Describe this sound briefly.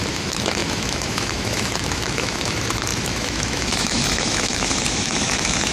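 Rain falling steadily: a hiss with many small sharp drop hits close to the microphone.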